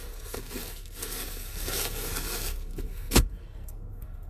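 Rustling and scraping handling noise as the phone is moved around the car's centre console, then one sharp knock about three seconds in.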